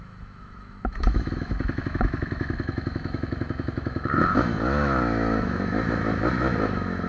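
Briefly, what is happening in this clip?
Honda CRF dirt bike's four-stroke single-cylinder engine running, heard from the rider's helmet.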